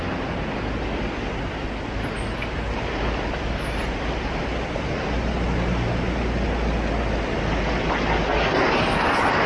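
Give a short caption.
Sea surf breaking and washing against a rocky shore.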